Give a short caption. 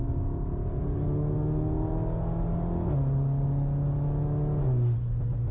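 Audi S3's turbocharged 2.0-litre four-cylinder, fitted with a 4-inch downpipe, heard from inside the cabin while accelerating.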